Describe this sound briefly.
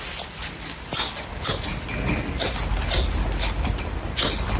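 Grooming scissors snipping through a dog's facial hair.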